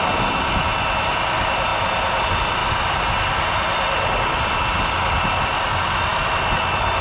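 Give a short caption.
A heavy diesel engine running steadily at a constant speed, a continuous drone with several held tones.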